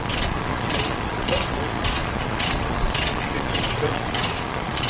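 Ratchet load binder being cranked to tighten a tie-down chain, its pawl clicking in an even rhythm of about two strokes a second.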